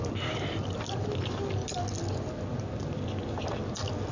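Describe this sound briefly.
Close-up chewing of a mouthful of chicken biryani eaten by hand, with many short wet mouth clicks.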